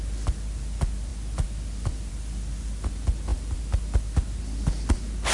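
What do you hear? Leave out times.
Stylus tapping on an iPad's glass screen while drawing.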